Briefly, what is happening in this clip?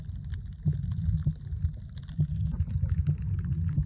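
Underwater sound from a submerged phone camera in the sea, after a short splash as it goes in: a muffled low rumble with frequent knocks and bubbly clicks as it moves through the water.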